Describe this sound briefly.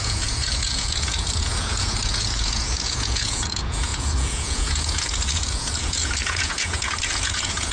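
Loop Colors spray paint cans hissing against a stone wall.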